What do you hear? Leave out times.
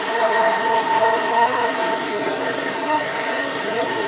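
Single-jet Pelton micro-hydro turbine and its direct-coupled permanent-magnet generator running steadily under load: an even rushing hiss with several steady whining tones.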